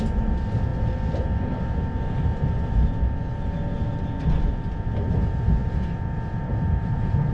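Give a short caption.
Inside the cabin of a 651 series limited express electric train as it pulls out and gathers speed.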